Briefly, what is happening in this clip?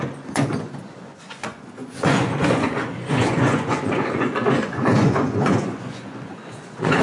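Heavy steel rolling tool chest pushed across a concrete floor.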